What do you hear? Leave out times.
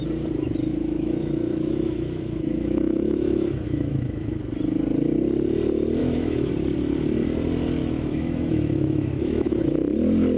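Honda dirt bike's engine running continuously while riding, its pitch rising and falling as the throttle is opened and closed.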